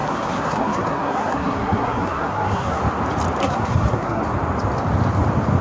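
Steady, even outdoor hiss with a few faint ticks scattered through it, and low rumbling on the microphone that builds near the end.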